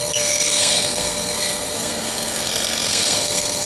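Small electric servo motor of a homemade RC tractor's aluminium grab clamp whining steadily as the clamp moves, with a sharp click near the start.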